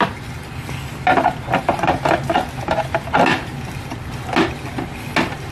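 A run of short clicks and light knocks from hard objects being handled. There is a single click at the start, then a quick cluster of clicks over about two seconds, ending in the loudest knock. Two more separate knocks follow near the end.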